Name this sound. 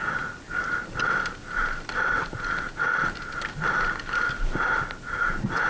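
breathing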